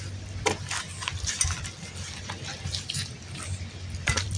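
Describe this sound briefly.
A large machete-style chopping knife hacking through goat meat and bone on a plastic sheet laid on the ground. About nine sharp, irregularly spaced chops.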